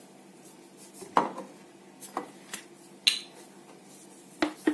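A glass and kitchen dishes being handled: about six sharp clinks and knocks at uneven intervals.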